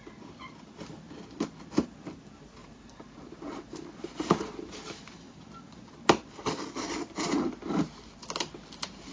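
Small knife slitting the packing tape on a cardboard box: irregular scratching and scraping strokes, with several sharp clicks and taps of the blade against the cardboard.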